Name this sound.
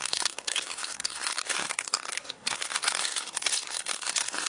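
plastic wrapping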